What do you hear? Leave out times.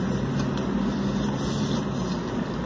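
Steady low hum of a car running, heard from inside the cabin, with a few faint clicks.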